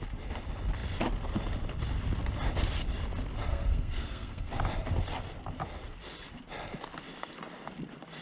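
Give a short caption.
A mountain bike rattling and clattering over rocks and roots on a rough trail descent, with a run of sharp knocks.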